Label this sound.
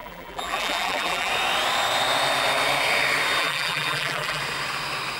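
quadcopter drone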